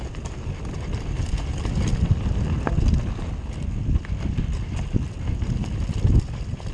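Mountain bike descending a dirt forest trail: the tyres rumble over dirt and roots while the bike rattles and clacks with every bump. The knocks come thick and irregular, busiest in the middle of the run.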